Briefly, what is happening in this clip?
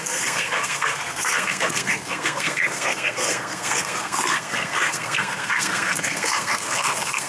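A dog panting, among many short, irregular clicks and scuffling noises.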